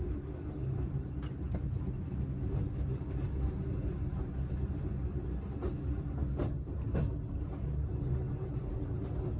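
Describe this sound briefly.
Volk's Electric Railway car running along its track: a steady low rumble and hum from the electric car and its wheels on the rails, with scattered sharp clicks and knocks from the track.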